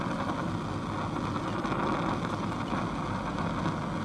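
Lab gas burner's blue flame burning with a steady, even rushing noise.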